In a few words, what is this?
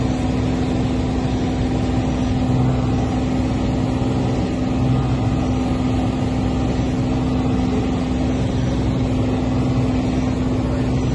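aircraft engine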